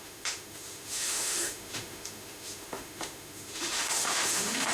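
Stiff kraft paper handled on a table: a tap, and a short sliding swish as a fold is pressed flat by hand, then louder crinkling and rustling from about four seconds in as the folded sheet is lifted and opened out.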